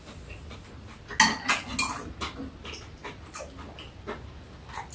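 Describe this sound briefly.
Metal chopsticks and spoons clicking against ceramic bowls and dishes while eating. Scattered light clinks.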